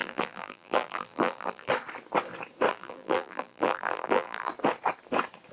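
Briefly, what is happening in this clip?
A person chewing crunchy stir-fried seaweed stems with seasoned laver.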